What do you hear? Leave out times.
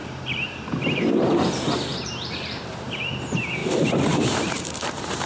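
A small bird chirps over and over in short, curving notes.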